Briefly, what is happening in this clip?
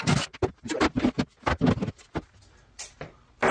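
Kitchen cabinet shelf boards being lifted out and stacked on a countertop: a run of irregular knocks, taps and short scrapes.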